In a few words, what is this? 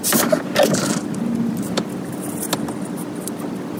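paper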